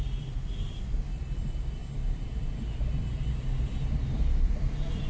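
Steady low rumble of a car driving in traffic, heard from inside the cabin: engine and tyre noise.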